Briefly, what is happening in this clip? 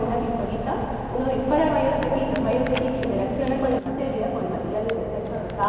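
A woman speaking: continuous lecture-style talk with no other sound standing out.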